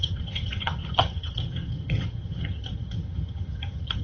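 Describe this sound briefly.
Mixing utensils tapping and scraping against a glass mixing bowl as butter is mashed into banana, in irregular light clicks.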